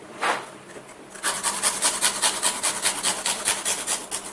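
Fresh garlic cloves grated on a small hand-held metal grater: one short scrape about half a second in, then a long run of quick, even rasping strokes.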